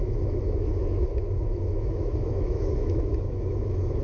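Steady low wind rumble buffeting the microphone of a handlebar-mounted camera on a road bike riding at about 15 mph.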